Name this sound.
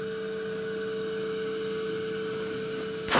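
hum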